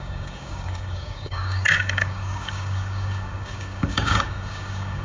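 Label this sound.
cooking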